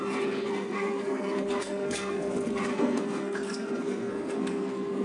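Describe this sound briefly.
Scattered light metal clicks and clinks as the sheet-metal leg and frame parts of a large-format printer are handled and fitted, over a steady hum.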